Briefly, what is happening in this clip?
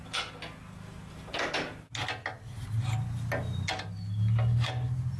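Wrench clinking and tapping on the plow's steel bolts and nuts as a plow bottom is bolted onto the frame, a string of sharp metallic clicks and knocks.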